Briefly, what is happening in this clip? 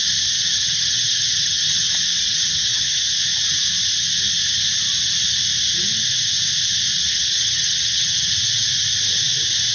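Steady, high-pitched insect chorus, a constant dense buzz with no break.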